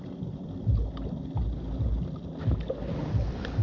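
Uneven low rumble of wind and small waves lapping against shoreline rocks, with a few faint clicks from fishing tackle being handled.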